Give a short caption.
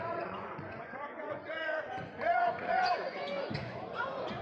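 A basketball dribbled on a hardwood arena court, repeated sharp bounces under the talk of nearby spectators.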